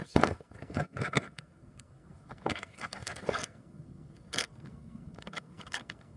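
Handling noise of a phone camera being carried and set in place: a string of knocks, rubs and clicks in clusters, with one sharper knock a little past the middle.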